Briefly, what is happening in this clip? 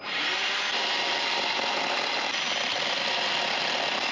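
Battery-powered tire-grooving tool cutting a groove into a truck tyre's tread.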